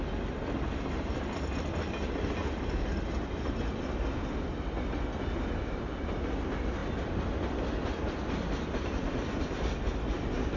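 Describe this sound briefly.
Double-stack intermodal well cars of a freight train rolling past: a loud, steady noise of steel wheels running on the rails, with a deep low rumble underneath.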